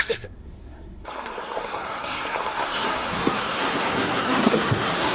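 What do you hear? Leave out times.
Water surging and splashing as a Subaru Forester ploughs through a deep creek crossing, its wheels pushing a bow wave.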